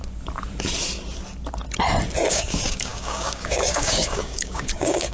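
Close-up eating sounds: slurping noodle soup from a paper cup and chewing, in four or five separate bursts.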